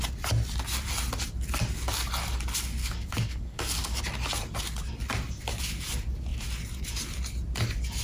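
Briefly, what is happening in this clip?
1991-92 Fleer basketball cards being handled and sorted into piles. The cards rustle and slide against each other, with soft, irregular taps as they are set down.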